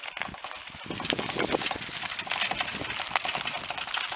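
Recumbent trike tyres and a trotting dog's paws crunching over a gravel road, a dense rapid patter that grows louder about a second in as they pass close by.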